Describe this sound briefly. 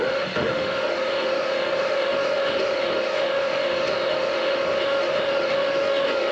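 Metal knocks and clinks as a lathe's four-jaw chuck is turned and set by hand.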